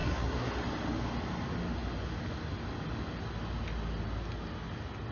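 A motor vehicle's engine running close by, a low rumble that slowly fades away.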